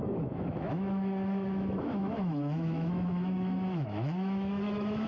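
RC jet boat's motor and water-jet drive running hard at a steady pitch, dipping twice as the throttle eases off and coming back up, with water rushing and splashing against the hull.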